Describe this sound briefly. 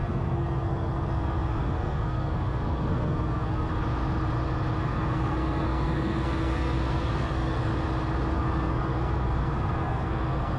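Motorcycle engine running at a steady cruising speed, its pitch drifting slowly lower, over constant wind and road noise.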